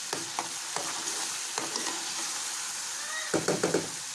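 A tarka of ginger-garlic paste, green chillies and tomato sizzles in hot oil in an aluminium frying pan while a metal spatula stirs it, scraping and tapping against the pan. A quick run of louder scrapes comes about three and a half seconds in.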